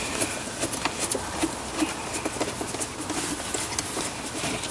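Screwdriver turning a long screw out of a plastic air filter housing cover: faint, irregular small clicks and scrapes, with a slightly sharper click at the very start.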